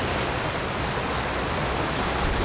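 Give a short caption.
Small waves washing against a rocky shoreline, a steady rushing noise with a low rumble underneath.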